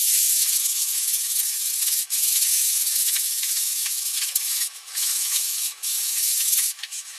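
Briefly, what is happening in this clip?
Hand-held polystyrene float rubbing over fresh plaster in repeated circular strokes, a scratchy hiss that comes in runs with short breaks.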